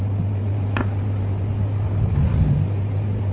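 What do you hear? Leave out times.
A small knife blade cutting and scraping a short piece of PVC pipe.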